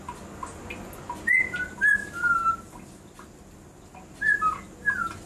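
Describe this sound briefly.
Black-capped lory whistling.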